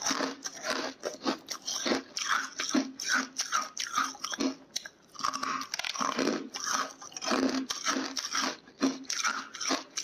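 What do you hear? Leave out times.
Carbonated ice being bitten and chewed close to the mic.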